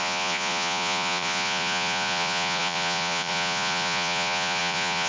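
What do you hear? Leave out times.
Honda 7.5 hp four-stroke outboard motor running steadily.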